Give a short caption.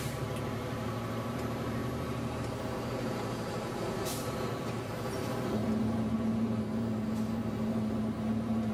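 Fire engine's diesel engine running, heard from inside the cab as the truck drives slowly, with a steady drone.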